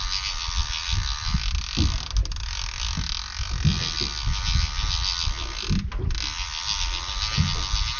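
Small baitcasting fishing reel ticking steadily with its clicker ratchet engaged while a large fish is fought on the line, with irregular low thumps underneath.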